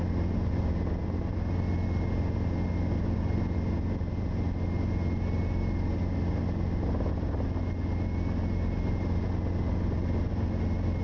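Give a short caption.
Robinson R22 helicopter in flight, heard from inside the cabin: a steady drone of engine and rotor, with a thin high whine that drifts slightly up in pitch.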